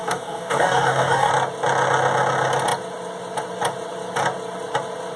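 Intertec Superbrain floppy disk drive at work: the drive whirs for about two seconds with light ticking of the head stepping, over the steady hum of the computer. This is the drive loading the assembler and the next source file as the build moves on.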